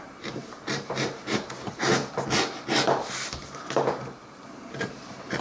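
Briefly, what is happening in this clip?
Edge beveler shaving the edge of 3 mm vegetable-tanned leather.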